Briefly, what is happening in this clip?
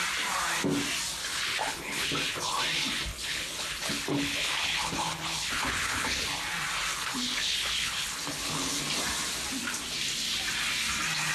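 Water spraying steadily from a handheld shower head onto a dog's wet, soapy coat in a bath tub.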